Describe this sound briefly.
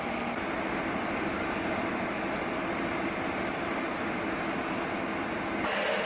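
JR West 201 series armature-chopper electric train arriving at a platform and braking. Its motor and chopper whine falls in pitch as it slows, and there is some wheel squeal.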